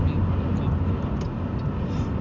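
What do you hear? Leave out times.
Road noise inside a moving car on a highway.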